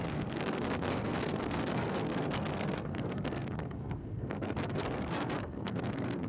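Heavy wind buffeting the microphone of a phone carried on a moving motorbike: a loud, rough rush with constant crackling gusts, easing slightly about four seconds in.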